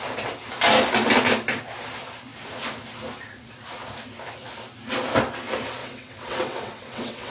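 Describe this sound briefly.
Fishing vest being handled and fastened at the front: fabric rustling with short bursts of rapid clicking.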